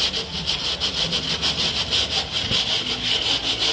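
A cloth scrubbing back and forth over the finned metal coil of a window-type air conditioner, in quick, even strokes of about four or five a second, wiping off built-up dirt.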